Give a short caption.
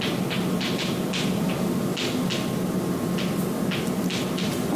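Chalk tapping and scratching on a chalkboard as a chemical structure is drawn: quick irregular ticks and short strokes.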